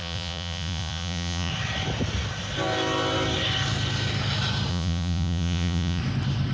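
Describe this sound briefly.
BNSF diesel freight locomotives approaching under power, their low engine rumble growing steadily louder.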